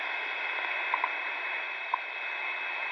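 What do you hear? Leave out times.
Static and hiss from the speaker of a 1970 Hitachi Hi-Phonic WH-888R portable AM/shortwave radio as it is tuned, with no clear station.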